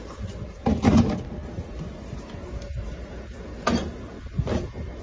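A wooden cabinet door knocking against its frame as a Labrador retriever pushes at it: a loud knock about a second in and two more near the end.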